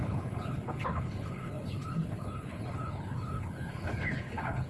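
Chickens clucking: a run of short, even clucks about three a second for a couple of seconds, with a few other brief bird calls around it.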